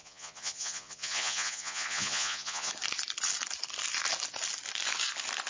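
Foil trading-card pack wrapper crinkling loudly as it is handled and torn open by hand, dense and continuous from about a second in.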